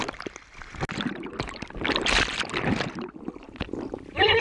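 Splashing and gurgling bubbles as a GoPro plunges into the sea with a jumper, then muffled rushing water noise underwater. Near the end a steady pitched sound starts.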